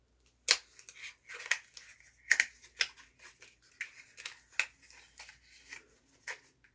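Small cardboard product box being handled and picked at to open it: scattered sharp clicks and crinkles, some louder snaps among them.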